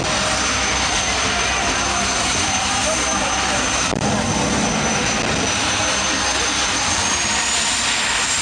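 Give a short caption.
Jet engine of the Predator jet car running loud and steady.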